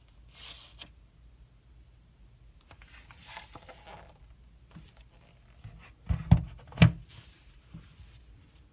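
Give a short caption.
Handling a boxed deck of cards and its cardboard box on a wooden table: light paper rustling and three sharp knocks as the box and cards are set down and moved.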